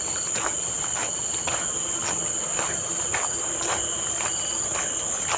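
Steady, high-pitched insect drone with footsteps on a trail path, about two steps a second.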